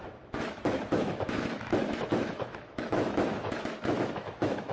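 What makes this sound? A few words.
fireworks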